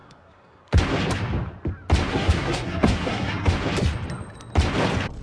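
A handgun fired repeatedly at close range: a run of loud shots starting suddenly about a second in, in two quick clusters over about three seconds, with a final shot or two near the end.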